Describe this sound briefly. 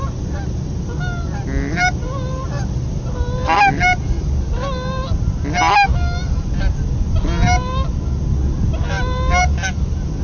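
Canada geese honking over and over, many short calls.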